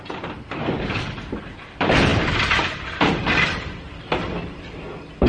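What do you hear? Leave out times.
Wooden A-frame mount knocking and scraping against a corrugated metal roof as it is moved.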